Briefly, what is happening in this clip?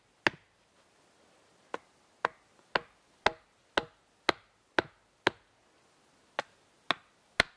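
Hatchet head pounding deadwood stakes into the forest floor.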